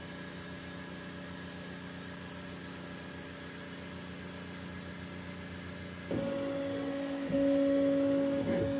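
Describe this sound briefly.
Bambu Lab X1 Carbon 3D printer at work.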